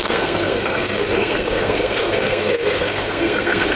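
Curry simmering in a covered steel pot on a gas stove, a faint steady bubbling hiss. Short high-pitched chirps come twice, about a second in and again near three seconds.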